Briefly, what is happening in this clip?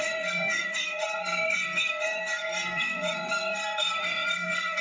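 Hindu temple bells ringing rapidly and without a break during aarti, a dense metallic clanging with sustained ringing tones and a steady beat underneath.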